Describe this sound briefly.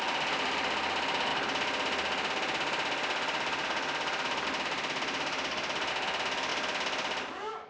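Pneumatic impact wrench hammering on crusty, rusted bumper bolts.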